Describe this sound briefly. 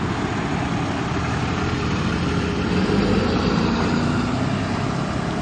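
Street traffic.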